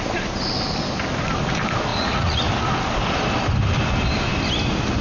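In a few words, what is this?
bird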